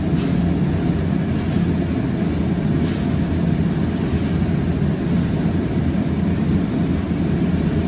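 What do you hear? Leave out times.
Steady low rumble of background noise, with short sharp snaps scattered through as a taekwondo uniform cracks on the boy's kicks and strikes during a poomsae form.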